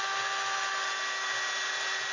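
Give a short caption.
Angle grinder running against the rusty steel bicycle rack, stripping off the rust, a steady grinding noise over the motor's whine.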